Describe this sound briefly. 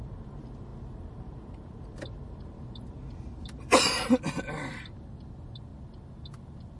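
Steady engine and road rumble inside a moving car.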